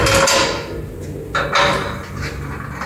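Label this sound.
plastic fitting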